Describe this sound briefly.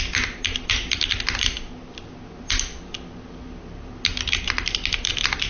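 Typing on a Matrix 8XV 3.0 mechanical keyboard with Cherry Nixie switches (bottom housings lubed), a carbon-fiber full plate, Poron gasket mount and no foam, and GMK keycaps. Fast, continuous keystrokes.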